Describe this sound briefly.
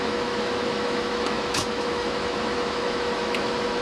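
Steady whir of a hot air rework gun's fan while a surface-mount choke is heated off a circuit board, with a handful of sharp light clicks from tools touching the board.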